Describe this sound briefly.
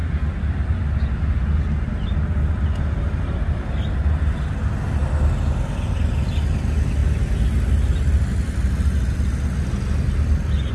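Steady low rumble of wind on the microphone at the open seashore, with scattered short, high chirps of birds.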